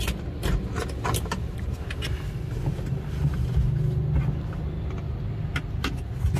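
Scattered sharp plastic clicks and knocks as a mirror dash cam is clipped over a car's rear-view mirror and its cable handled, over a steady low hum in the cabin.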